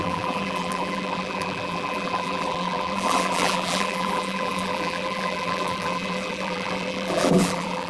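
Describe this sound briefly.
Electric rotisserie motor humming steadily as it turns the chicken on the spit.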